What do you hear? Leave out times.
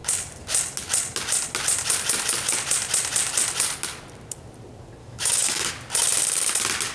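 Classic Army M4 CQB airsoft electric gun (AEG) firing, stock and powered by an 11.1 V LiPo.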